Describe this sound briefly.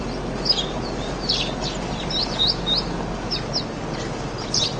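A flock of sparrows chirping, many short overlapping chirps coming in busy bouts.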